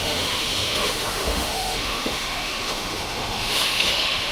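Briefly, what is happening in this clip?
Sliced onions and tomato purée sizzling in hot oil in a large aluminium pot.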